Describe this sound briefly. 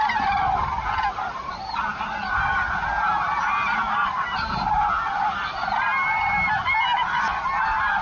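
A flock of common cranes calling in flight: many trumpeting calls overlapping without pause.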